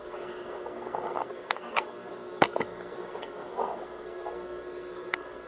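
Handling sounds during sewing work: brief rustling and several sharp clicks, the loudest pair about two and a half seconds in, over a steady electrical hum.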